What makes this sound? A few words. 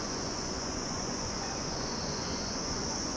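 insects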